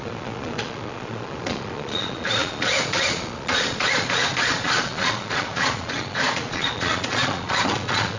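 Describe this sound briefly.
Corded electric drill running at full speed.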